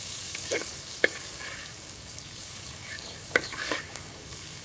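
Metal ladle stirring and scraping chicken fry in an earthenware pot over a steady sizzle, with sharp knocks of the ladle against the pot about a second in and again just past halfway.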